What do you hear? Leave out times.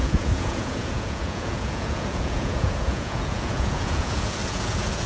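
WashTec SoftWash rollover car wash on its brush pass: the red and black SoftTec brushes spin against the car while water sprays, a steady rushing noise.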